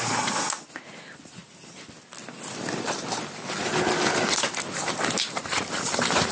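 Homemade slime being kneaded and squeezed by hand, crackling with many small clicks. There is one sharp click under half a second in, a short lull, then the crackling picks up again.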